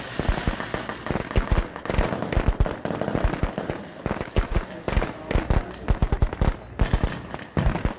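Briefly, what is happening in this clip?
Fireworks display: rapid, overlapping bangs and crackling without a break over a constant hiss.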